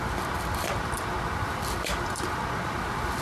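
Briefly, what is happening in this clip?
A dog chewing and picking apart a toy ball.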